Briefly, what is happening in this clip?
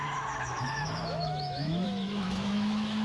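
A car's engine held at high revs while its front tyres spin and squeal in a burnout.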